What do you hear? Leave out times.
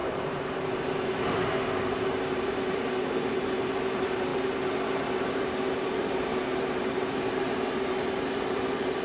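Deep hole drilling machine running with a steady mechanical hum, two steady tones held over an even noise.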